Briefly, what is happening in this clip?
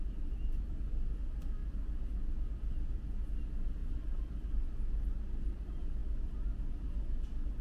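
City street traffic with a steady low rumble.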